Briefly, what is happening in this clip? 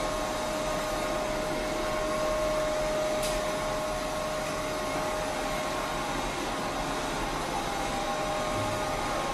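Sharp Crown BL608 robot vacuum cleaner running on a hard tile floor in its automatic spot-clean mode: a steady suction hiss with an even motor whine, and a couple of light clicks.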